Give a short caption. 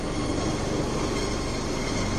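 Helicopter hovering close: a loud, steady turbine whine over a low rotor throb.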